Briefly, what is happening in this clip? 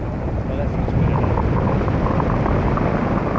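Wind rushing over the microphone of a pole-mounted camera in paragliding flight.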